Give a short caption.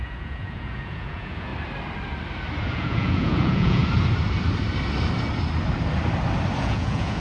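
British Airways Airbus A380 with Rolls-Royce Trent 900 engines on final approach, passing low overhead.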